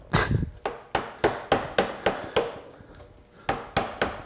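A 3/4-inch flat bench chisel driven in quick, light strikes, paring a chamfer on a wooden spoon blank: about eight sharp taps, a short pause, then four more near the end.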